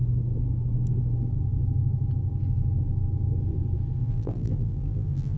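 A low, steady rumbling drone with a faint, thin, steady high tone above it: ominous sound-design atmosphere for a thriller, with a small faint knock near the end.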